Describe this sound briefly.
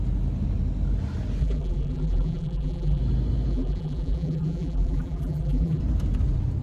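Steady low rumble of a car driving on a town road, heard from inside the cabin.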